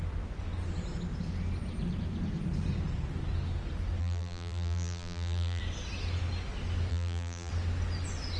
Pfaueninselchaussee, Berlin, Germany - caged and free voices
cocks and peacocks, spoken words, steps, wind in tree crowns